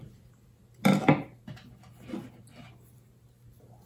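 A knife cutting through a raw seed potato: a short crunch about a second in, then a fainter one a little over two seconds in.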